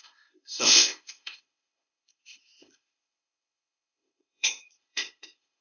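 A single short, loud sneeze-like burst of breath about a second in. Near the end come three light, sharp clicks of a utensil or egg against a ceramic plate as boiled eggs are handled.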